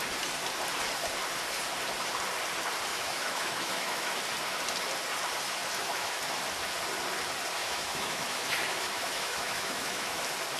Mériel, France - Water Source of an abandonned underground Quarry
Il y a une source dans les carrières abandonnées d'Hennocque.
Il est même possible de se baigner dedans.
Somes of the tunnel of the abandonned Quarry Hennocque are flooded.
In this room you can even dive into the water.
/zoom h4n intern xy mic
7 January 2015